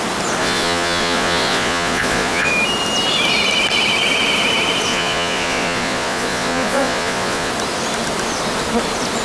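Honeybees buzzing around the hives of a field apiary, a faint steady hum, with a few sharp clicks and a trilling chirp lasting about three seconds in the middle.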